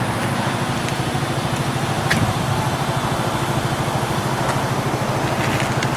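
A motor running steadily with a low, fast-pulsing drone, like an idling engine.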